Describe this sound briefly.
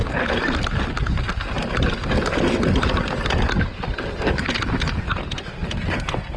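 Mountain bike descending a rocky rock-garden trail: tyres rolling over rock and loose stones, with a constant stream of sharp knocks and rattles from the bike.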